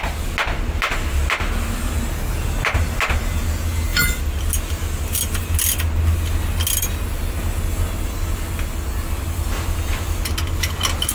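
Irregular sharp metallic clinks and clicks of a ratchet wrench and small fastener parts being handled against a truck transmission's output flange, over a steady low hum. The clinks come in a run at the start, a few more in the middle, and a quick cluster near the end.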